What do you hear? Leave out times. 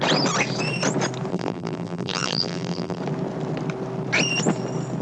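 An isolated dolphin whistling underwater, heard through a hydrophone: about five bursts of whistles that sweep sharply up and down in pitch, with scattered clicks and a steady low hum underneath. These are the distress calls of a young female cut off from her herd.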